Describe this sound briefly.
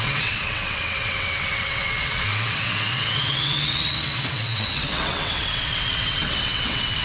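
Golf cart motor whining as it tows a heavy rolling toolbox off a trailer, the whine rising and falling in pitch as the cart speeds up and slows, over a steady low hum. Crunching from the trailer floor under the toolbox's casters.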